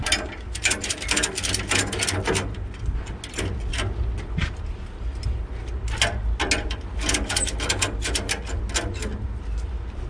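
Ratchet tie-down strap being tightened by hand: quick runs of clicks from the ratchet's pawl, in two spells, the second starting a little past halfway, over a steady low hum.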